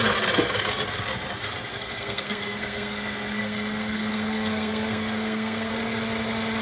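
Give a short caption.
Magic Bullet blender motor running, blending frozen mango into a green smoothie.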